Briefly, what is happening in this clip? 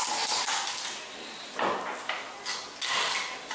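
Large kitchen knife chopping coot carcasses in half on a wooden cutting board.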